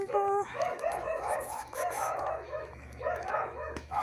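Husky-type dog whining and vocalising: a drawn-out whine in the first half-second, then a quick run of short, repeated whimpering sounds.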